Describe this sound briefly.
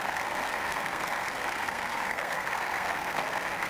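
A large stadium crowd applauding, a dense, steady wash of clapping that neither swells nor fades.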